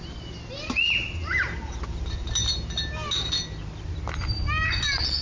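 A young chick peeping in short, high calls that fall in pitch, a few at a time. In the middle, small glass tea glasses clink a few times as they are set on a tray.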